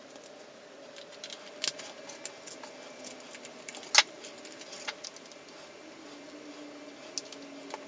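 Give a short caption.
Small scattered clicks and ticks of screws being tightened into the plastic gearbox casing of a Tamiya Comical Grasshopper RC kit, with parts handled on the bench. A faint steady hum runs beneath.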